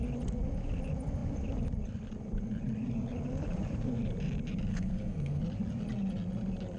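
LEGO train running along plastic track, heard from on board: a steady rumble of wheels and drive with a wavering motor hum and scattered clicks as it passes over the track joints.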